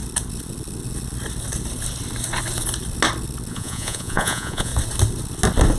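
A handful of light clicks and taps from trading cards being slid into rigid plastic top loaders and set down on a table, over a steady low hum.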